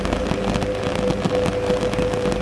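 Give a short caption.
Fireworks crackling and popping in a dense, rapid stream of small bangs.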